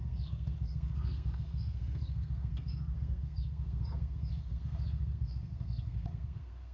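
A steady low mechanical hum, the loudest sound, drops away about six and a half seconds in. Over it a bird repeats a short falling whistle about twice a second, and there are a few light knocks from PVC pipe fittings being handled.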